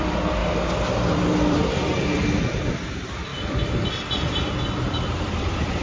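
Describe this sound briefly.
Diesel farm tractors driving past close by, their engines rumbling steadily.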